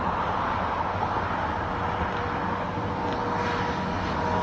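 Road traffic passing, with a Mack dump truck among the vehicles: a steady wash of engine and tyre noise. A faint steady whine joins about three seconds in.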